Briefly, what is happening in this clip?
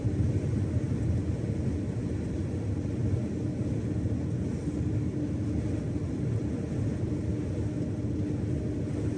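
Iveco Stralis 570XP truck's Cursor 13 straight-six diesel running steadily while cruising on the motorway: a low rumbling drone with an even hum, mixed with road noise.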